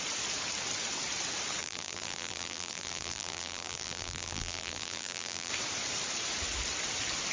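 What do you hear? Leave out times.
Heavy tropical downpour: a steady, dense hiss of rain pouring onto a muddy yard and puddles.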